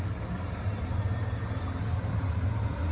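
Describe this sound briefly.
Outboard motor of a pontoon boat running steadily, a low hum.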